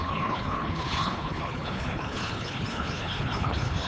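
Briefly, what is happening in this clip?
Steady outdoor background noise with scattered short bird calls and chirps throughout.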